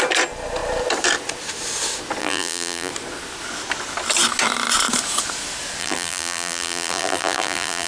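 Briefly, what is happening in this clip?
Turntable being set going to play a 45 rpm single: scattered mechanical clicks and handling noises.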